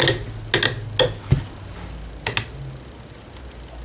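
Several sharp, irregular plastic clicks and taps as rubber loom bands are pulled off the pegs of a plastic bracelet loom.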